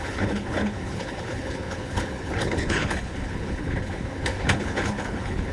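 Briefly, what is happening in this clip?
CAT 320D excavator's diesel engine running steadily under load as the hydraulic arm works, with frequent sharp knocks and scrapes as the steel bucket teeth dig into breccia rock.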